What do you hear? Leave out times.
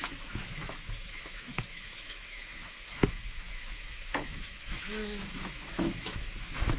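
Steady, pulsing high trill of night insects, with scattered clinks and knocks of a ladle and spoons against a cooking pot and plates as food is served.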